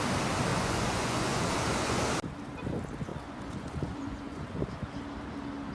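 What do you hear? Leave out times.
Water rushing steadily over a low river weir, a loud even roar of white water.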